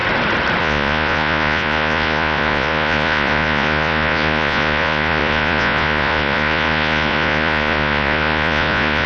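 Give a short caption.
Heavy rain falling steadily, a loud, even hiss that does not let up.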